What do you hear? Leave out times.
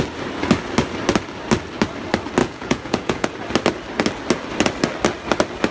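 Rapid barrage of aerial firework shells bursting.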